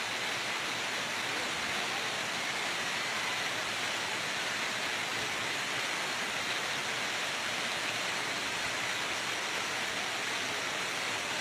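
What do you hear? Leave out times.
Water pouring steadily into concrete trout-farm tanks, a constant rushing splash.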